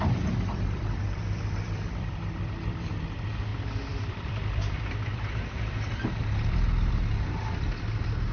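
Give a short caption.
Diesel dump truck engine running steadily as the tipper bed is raised and a load of rock and soil slides out.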